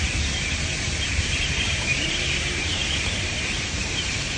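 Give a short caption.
Steady outdoor ambience: a dense, continuous high chatter over a low rumble.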